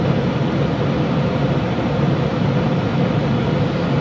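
Steady rush of a car's air conditioning blowing inside the cabin, with a low, even hum under it.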